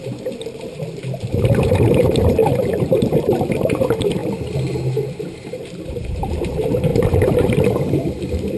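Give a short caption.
Scuba regulator underwater.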